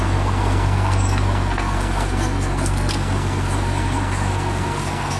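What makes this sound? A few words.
diesel engine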